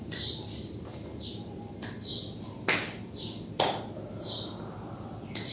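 A small bird chirping over and over, short high chirps about once a second. Two sharp clicks about two and a half and three and a half seconds in.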